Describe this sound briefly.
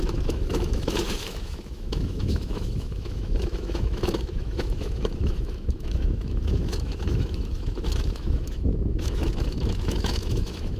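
Mountain bike riding fast down a rocky dirt trail, heard from a camera on the rider: a steady rumble of wind on the microphone and tyres over dirt and stones, with frequent rattles and knocks from the bike over the bumps.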